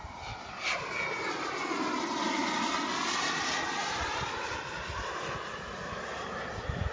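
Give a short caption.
Radio-controlled model HondaJet flying past.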